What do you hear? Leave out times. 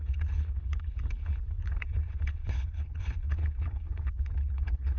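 Horse-drawn marathon carriage running at speed over grass: a steady low rumble with constant irregular rattling and knocking from the carriage, and wind buffeting the microphone.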